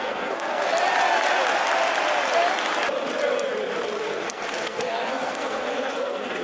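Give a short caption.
Stadium crowd of football supporters: a steady din of thousands of voices, with a mass chant whose pitch rises and falls.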